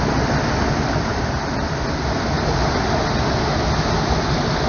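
Small waterfall cascading into a shallow stream, a steady rush of falling water.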